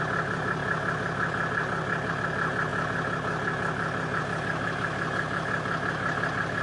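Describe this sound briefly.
Mercedes-Benz W126 300SDL's OM603 three-litre six-cylinder turbodiesel idling steadily at the tailpipe, still warming up after a cold start at −2 °C.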